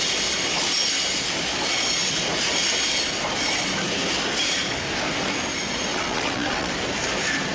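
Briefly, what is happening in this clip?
A train rolling past close by without a break, its wheels clattering on the rails under a thin, high wheel squeal.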